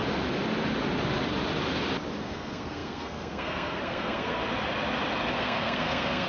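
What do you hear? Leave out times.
Road traffic: vehicles passing, a steady mix of engine hum and road noise that changes abruptly several times.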